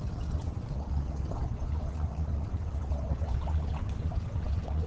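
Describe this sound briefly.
Steady trickle of swimming-pool water running over a low, even hum.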